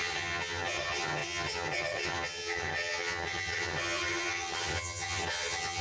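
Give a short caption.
Tour bus's multi-tone 'telolet' air horn playing a fast tune of stepping notes without a break.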